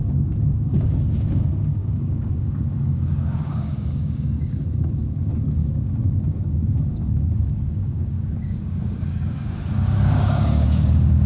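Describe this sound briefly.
Car engine and tyre noise heard from inside the cabin while driving, a steady low rumble. Several brief swells of rushing noise pass over it.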